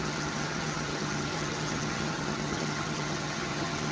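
Saltwater aquarium pumps and water circulation running: a steady hum with an even rushing hiss.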